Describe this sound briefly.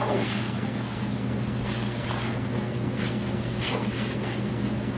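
A steady low mechanical hum, like a running motor, with a few short hissy clicks and rustles on top.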